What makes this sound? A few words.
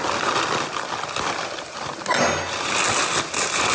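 frying oil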